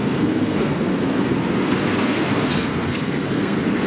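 Seawater washing and sloshing around the pier pilings in a steady wash, with wind on the microphone. A couple of light clicks about three seconds in.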